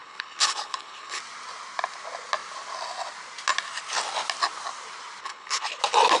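Metal spoon clinking and scraping against a bowl as food is scooped: scattered sharp clicks, with a louder, longer scrape about two-thirds of the way in.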